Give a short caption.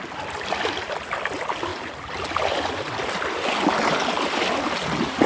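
River water rushing and splashing.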